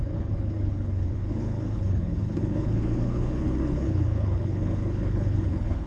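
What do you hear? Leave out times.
ATV engine running under way along a dirt trail, a steady engine note with small rises and falls in pitch as the throttle changes.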